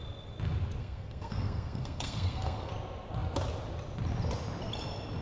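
Badminton rally: rackets strike the shuttlecock with a sharp crack roughly once a second, the loudest about two seconds in. Short high sneaker squeaks on the hardwood court come in between.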